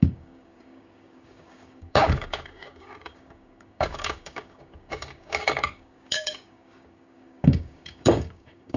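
Screwdrivers and metal gearbox parts of a Hilti TE905 demolition hammer clinking and knocking as the gear train is levered apart and lifted out: a series of separate sharp metal knocks with short pauses between.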